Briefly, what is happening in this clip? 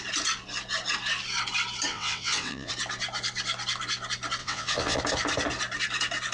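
A utensil stirring gravy in a skillet, scraping against the pan in a quick, steady run of scrapes.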